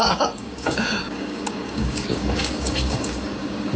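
A brief voice at the very start, then dogs' claws and paws lightly ticking and pattering on a tile floor as two big dogs, a Rottweiler and a Doberman, move about after a thrown ball.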